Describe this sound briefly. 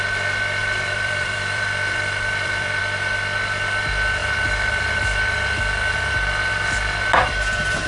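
Vacuum pump running with a steady hum and constant whine.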